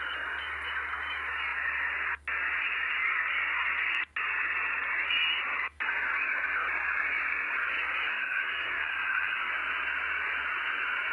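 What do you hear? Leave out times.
Radio receiver static while scanning frequencies for numbers stations: a steady hiss with no voice or tones coming through.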